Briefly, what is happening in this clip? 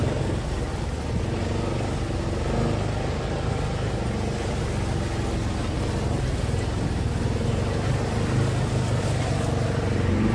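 Side-by-side UTV engine running steadily under way, with tyres rolling over a rutted, snowy dirt track.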